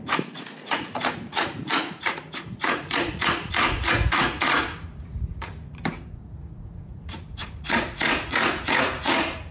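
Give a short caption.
Cordless drill/driver running as it drives screws through a battery case into a plywood board.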